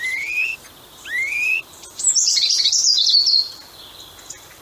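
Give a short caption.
Songbirds calling and singing in separate phrases with short quiet gaps between them.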